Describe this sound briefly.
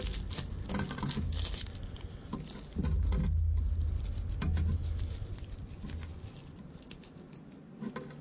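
Dried sunflower seeds rustling and crackling as they are rubbed out of a ripe sunflower head by hand, the loose seeds pattering and clicking as they drop onto the tabletop.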